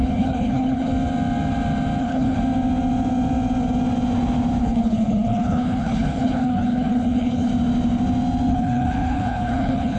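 FPV quadcopter's electric motors and propellers running, close to the mic: a steady buzzing whine whose pitch dips and rises a little with throttle changes, over rushing wind noise.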